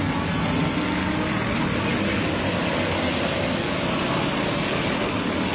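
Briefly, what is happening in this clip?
Engines of a field of Ford stock cars running hard round a figure-8 track: a loud, steady mix of several engines, their pitches rising and falling as cars pass.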